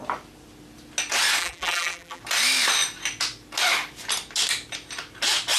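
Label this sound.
cordless drill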